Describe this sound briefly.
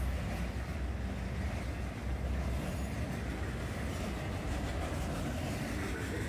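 Florida East Coast Railway intermodal freight cars rolling past close by: a loud, steady rumble and clatter of steel wheels on the rails.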